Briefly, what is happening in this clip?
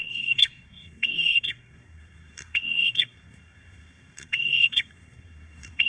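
Red-headed tailorbird (prenjak kepala merah) calling.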